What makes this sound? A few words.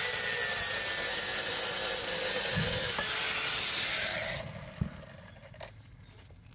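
exothermic weld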